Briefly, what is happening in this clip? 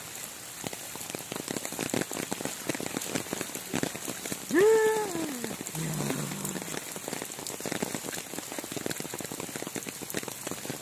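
Heavy rain pouring onto floodwater and the ground around it.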